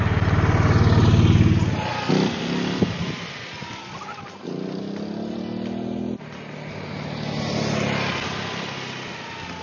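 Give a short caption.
Golf cart driving past close by.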